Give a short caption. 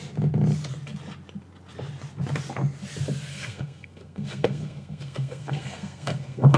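Paper pages of a softcover book being turned and smoothed flat by hand: scattered rustles and soft taps, with a low steady hum underneath.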